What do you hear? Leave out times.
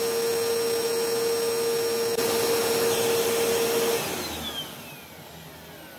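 Eureka Lightspeed 4700 upright vacuum starting up and running steadily, with a strong steady whine over the rush of air; its brush roll cannot be switched off and spins throughout.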